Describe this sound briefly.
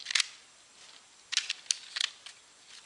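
Handling noise from a phone-shaped magic wallet toy: its stiff green panels click and tap against each other and the ribbons rustle as it is taken apart and put back together, in an irregular run of short sharp clicks.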